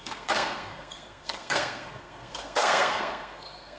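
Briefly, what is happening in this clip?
Squash ball being struck by rackets and hitting the court walls in a rally: about five sharp, echoing hits.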